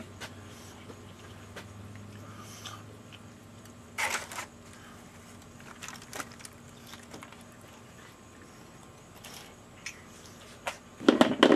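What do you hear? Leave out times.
Aluminium foil crinkling and rustling in short, irregular bursts as a foil wrap is pulled open and a smoked pork loin is lifted out of it with kitchen utensils.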